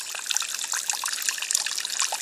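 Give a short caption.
Garden bird-bath fountain running: a steady stream of water spouting from a cherub figure's jug and splashing into the basin below.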